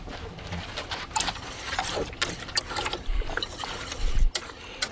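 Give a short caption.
Wire whisk stirring liquid in a stainless steel pot, with irregular clicks and scrapes as it knocks against the pot's sides.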